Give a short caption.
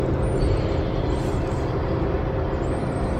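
Steady low background rumble, like distant road traffic, with a faint steady hum. A few faint, very high bird chirps are scattered through it; the godwits themselves are not calling.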